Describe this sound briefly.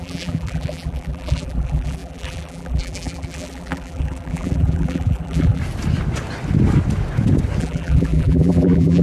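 Sounds from a five-month-old American Akita puppy walking on a leash, among irregular low thuds of footsteps on a wet dirt road.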